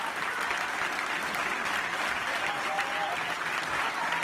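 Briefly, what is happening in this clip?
Large theatre audience applauding steadily in a standing ovation, a dense even clatter of many hands clapping.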